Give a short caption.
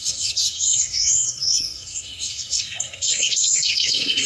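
Songbirds singing at a backyard feeder.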